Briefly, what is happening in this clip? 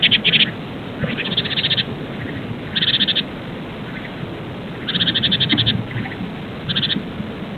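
A series of short, rasping animal calls, each a quick run of pulses, coming in irregular bursts with faint quiet between them.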